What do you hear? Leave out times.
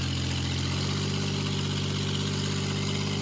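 Ford F-150 pickup's engine held at high, steady revs through a burnout on dirt.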